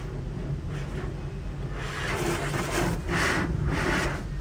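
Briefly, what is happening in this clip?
Tunnel car wash heard from inside the car.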